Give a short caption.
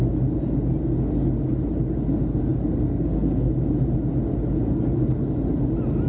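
Steady cabin noise of a Boeing 737-800 in flight, heard from a seat behind the wing: its CFM56 turbofan engines and the airflow over the fuselage make a constant low drone with a steady hum.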